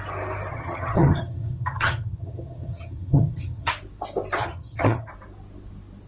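A steady low hum cuts off with a click about half a second in. Then comes a run of light, sharp, irregular taps as a white wagtail pecks at a superworm (Zophobas larva) on a countertop.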